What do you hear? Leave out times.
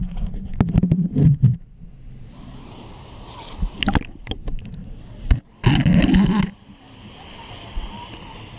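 Pool water sloshing and gurgling against a GoPro's housing as it rides at and below the surface, heard as a muffled low rumble with scattered sharp clicks and knocks.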